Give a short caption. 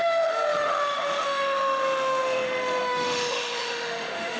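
Loaded coal hopper cars rolling past with steady wheel rumble and faint clatter. Over it an emergency-vehicle siren slowly falls in pitch.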